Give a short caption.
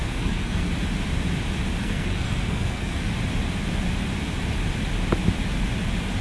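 Steady low hiss of room tone and microphone noise.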